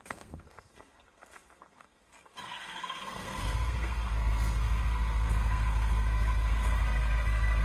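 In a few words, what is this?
engine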